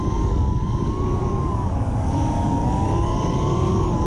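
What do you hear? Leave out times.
Electric motor and propeller whine of an FPV chase aircraft in flight, a steady high-pitched tone that rises and falls a little with throttle, over wind rumble on the onboard camera microphone.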